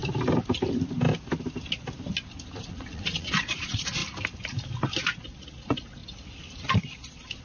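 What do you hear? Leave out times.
Water dripping and splashing, with scattered light knocks, as a baited crab line is hauled into a boat. The drips and knocks come at an irregular pace.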